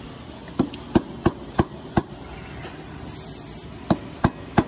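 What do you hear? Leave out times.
Hammer tapping on metal, sharp even strikes, as the front axle is driven through the wheel hub and fork.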